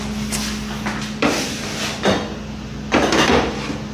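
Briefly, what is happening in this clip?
Metal baking tray clattering and scraping as it is carried to and slid onto the wire rack of a small electric toaster oven: a string of separate knocks and rattles.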